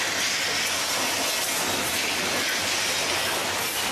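Simulated earthquake in a staged subway station: loud, continuous rumbling and rattling noise with no single standout crash.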